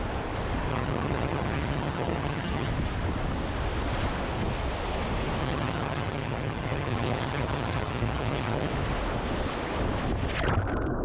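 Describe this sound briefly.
Whitewater rapids rushing and churning around a kayak, heard close up on a bow-mounted action camera with spray hitting the microphone.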